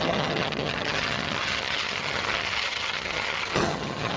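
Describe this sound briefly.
Aerial firework shells bursting overhead.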